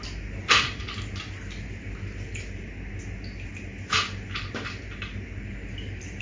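Light knocks and clicks of dishes and containers being handled at a kitchen counter, the two sharpest about a second and a half and four seconds in, over a steady low hum.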